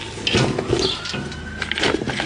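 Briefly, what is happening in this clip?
A faint siren wailing slowly up and down, under scattered knocks, taps and rustles of cases and bags being handled and packed.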